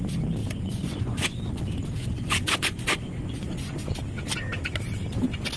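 Mason's steel trowel scooping and spreading cement mortar, with scrapes and sharp taps of the blade, loudest in a quick cluster of taps about two and a half seconds in. A steady low rumble runs underneath.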